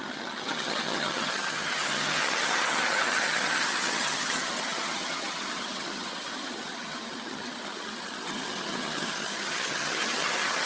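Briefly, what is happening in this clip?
Model trains running on metal track.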